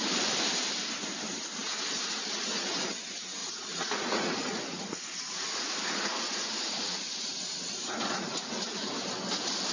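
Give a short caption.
Automatic pneumatic wire mesh welding machine running: a steady hiss with shifting mechanical noise that swells and dips irregularly.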